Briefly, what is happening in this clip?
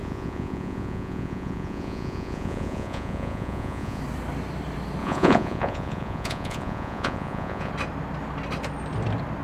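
Backhoe loader's diesel engine running steadily under load.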